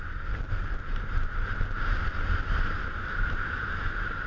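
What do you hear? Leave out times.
Skis hissing and scraping over wind-crusted snow on a fast downhill run, with wind buffeting the helmet-camera microphone as a steady low rumble.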